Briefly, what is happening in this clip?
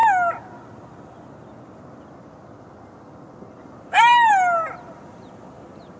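Golden jackal howling.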